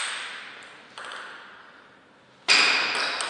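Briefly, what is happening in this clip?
Table tennis rallies: the ball clicks off the paddles and bounces on the table in quick back-and-forth strokes. There are short quiet gaps between points.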